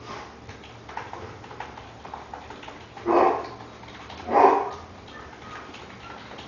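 Two dachshunds squabbling over a plush toy: one gives two short, loud barks about a second apart, near the middle, over faint scuffling on the bedding.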